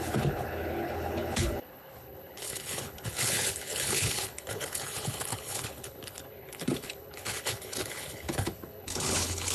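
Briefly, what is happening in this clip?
Hands handling things in a small room: a wall cabinet door, sharp clicks from a plastic wipes container and its lid, and crinkling and rustling as the container and wipes are handled.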